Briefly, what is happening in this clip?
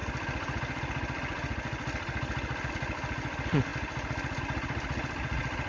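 A vehicle engine idling steadily.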